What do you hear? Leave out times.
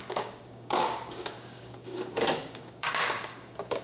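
Clear plastic food-storage containers, with their lids and grid inserts, clattering and knocking as they are set down, pulled apart and fitted together on a hard countertop.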